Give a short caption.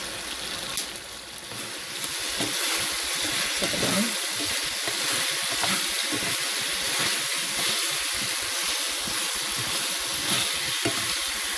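Sauced chicken pieces sizzling in a nonstick frying pan while a slotted spatula scrapes and turns them.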